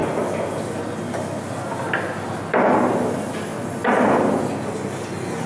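Pool balls knocking together in hard clacks, several in all, the two loudest about two and a half and three and a half seconds in, each trailing off briefly.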